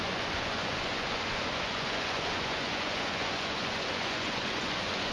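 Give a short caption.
Steady rush of waves washing into shallow beach surf, with water splashing around a wading dog.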